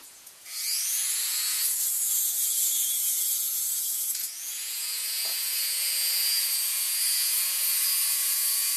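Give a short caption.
Handheld rotary tool with a small cut-off disc, running at high speed and cutting a thin metal wire held in pliers: a high-pitched whine over grinding hiss.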